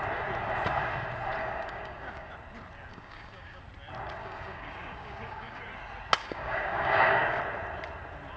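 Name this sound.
voices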